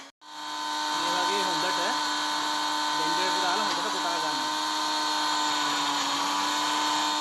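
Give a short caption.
Electric blender grinding the ingredients for mint sambol: mint leaves, coconut, onion, garlic and chillies.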